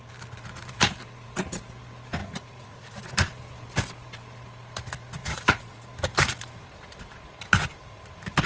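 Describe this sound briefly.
A kitchen knife cutting a fennel bulb on a plastic cutting board.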